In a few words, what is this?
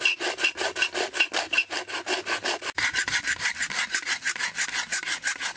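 can on whetstone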